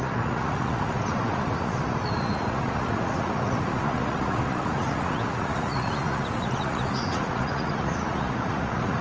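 Steady outdoor background rumble, typical of distant road traffic, with faint high bird chirps now and then.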